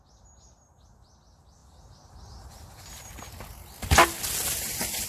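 Mountain bike moving off on a dirt trail: a rustle of tyre and wind noise swelling from about halfway through, with one sharp knock about four seconds in. Faint high chirping, about three chirps a second, in the first couple of seconds.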